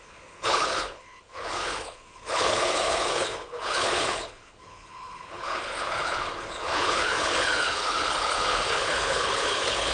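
Electric drive motors and plastic gearboxes of a 1/16 scale RC tracked model whirring, in four short bursts of a second or less and then running steadily from about halfway through.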